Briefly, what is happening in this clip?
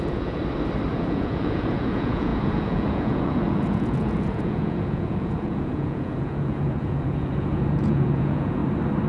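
Boeing C-17 Globemaster III's four turbofan engines at takeoff thrust as the aircraft lifts off and climbs away.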